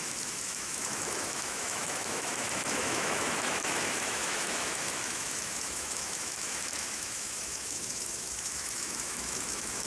Berck, France - Berck - Plage
Berck - Plage
Avant la marée haute - des bulles d'air crépitent à la surface.